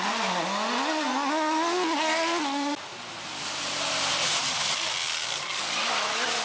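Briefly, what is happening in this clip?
Rally car engine revving hard, its pitch climbing and dropping with throttle and gear changes.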